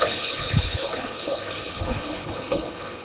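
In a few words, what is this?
frying food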